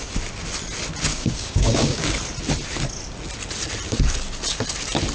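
Paper tissue rustling and rubbing as the metal parts of a camping gas stove are wiped dry, with scattered small clicks and a few low knocks as the stove is handled.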